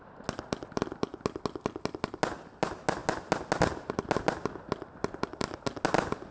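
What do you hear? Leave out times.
A 131-shot mixed-tube consumer fireworks cake firing: rapid volleys of shots and bursts, many coming close together.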